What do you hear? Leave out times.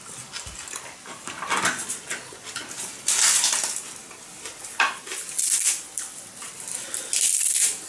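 Scattered clinks, taps and short rustles of dishes and food being handled at a table while fresh spring rolls are assembled.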